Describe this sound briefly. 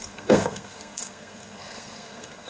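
Side-cutting pliers biting into and cracking the glass-reinforced plastic housing of a windscreen washer pump: several sharp separate snaps and clicks.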